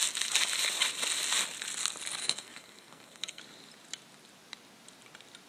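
Packaging crinkling and tearing as a toy is unwrapped by hand, for about the first two and a half seconds, then only a few faint light clicks.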